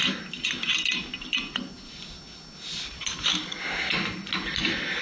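Short metallic clicks and clinks of a wrench backing off the feed screw of a brake-line flaring tool's yoke, metal tapping on metal, with a short lull about two seconds in before more scattered clicks.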